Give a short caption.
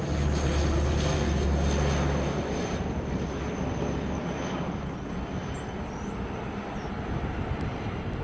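De Havilland Canada Dash 8-102 twin turboprop climbing out after takeoff and passing overhead.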